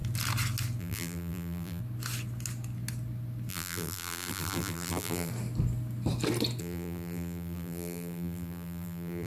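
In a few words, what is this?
paintbrush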